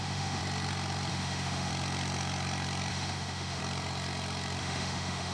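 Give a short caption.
Farm tractor's diesel engine running under load as it pulls a loaded trailer through mud, holding a steady note.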